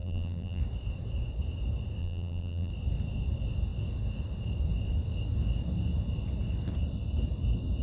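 Crickets chirping steadily in the night, over a constant low rumble.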